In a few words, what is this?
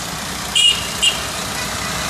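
traffic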